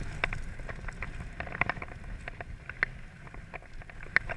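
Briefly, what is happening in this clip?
Mountain bike rolling down a rocky, gravelly singletrack: tyres crunching over loose stones and the bike rattling with many short clicks over the bumps, over a low rumble of wind.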